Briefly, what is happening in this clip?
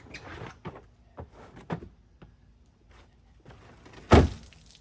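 Electric pressure washer running, its motor humming steadily under the hiss of the spray.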